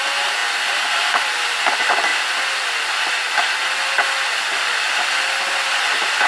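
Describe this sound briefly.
Road noise inside a car cruising on an expressway.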